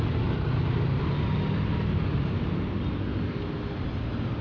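Steady road traffic noise, with the low hum of a vehicle engine running close by that is strongest in the first half.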